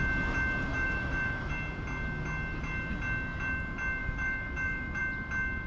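Railroad grade-crossing warning bell ringing in an even, rapid rhythm of close to three strikes a second as the crossing gates come down, the warning that a train is approaching. A truck engine rumbles low underneath.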